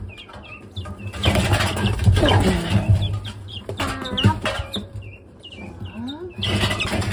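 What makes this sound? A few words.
guinea keet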